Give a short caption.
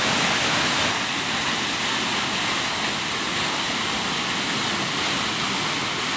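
Waterfall in heavy flow, water pouring over a rock face and churning down cascades.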